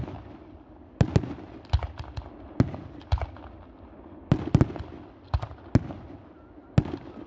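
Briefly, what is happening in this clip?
Aerial fireworks going off in a long, irregular run of sharp bangs, often several in quick succession.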